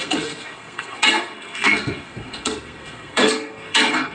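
Metal spatula knocking and scraping against a stainless steel wok while stirring: sharp ringing clanks, about seven of them, roughly every two-thirds of a second.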